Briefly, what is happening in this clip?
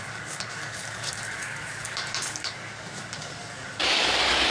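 Garden hose spray nozzle hissing as water rinses a car's body.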